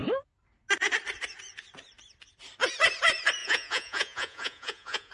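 Laughter in quick, high-pitched bursts, starting about a second in and running on. Just before it there is a short sound that dips and then rises in pitch.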